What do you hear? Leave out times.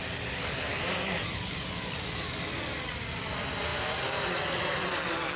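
Home-built quadcopter's four Racerstar BR2212 1000KV brushless motors and propellers whirring in flight, the pitch sweeping up and down as the throttle is worked to hold it steady.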